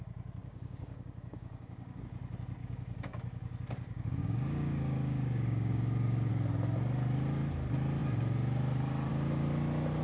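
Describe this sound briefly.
Adventure motorcycle engines on a dirt track.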